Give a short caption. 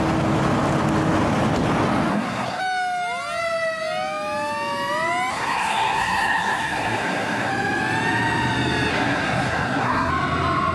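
Street traffic noise with a vehicle's engine running.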